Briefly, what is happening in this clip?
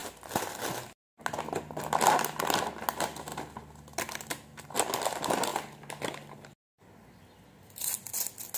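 Clear plastic bag crinkling and rustling as fresh leaves are handled and pulled from it, with sparser rustles later.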